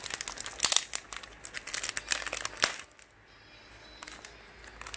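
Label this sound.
plastic wrapping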